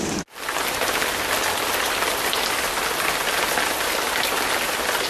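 Shallow stream water trickling over rocks: a faint, steady, even splash-hiss, after a brief cut-out about half a second in.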